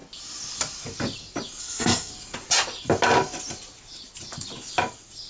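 Irregular knocks and clicks from a metal drawer slide rail and wooden cabinet parts being handled and set in place, with the loudest knocks about two and three seconds in.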